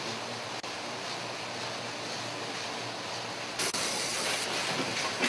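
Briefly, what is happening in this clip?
Steady mechanical hiss and rattle of syringe-making machinery feeding plastic syringe barrels.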